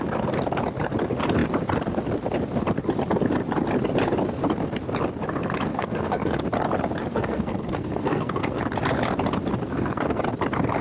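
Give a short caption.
Light biplane taxiing over a grass strip, its engine running at low power with a dense, uneven patter of knocks, heard faintly from the outside of the airframe.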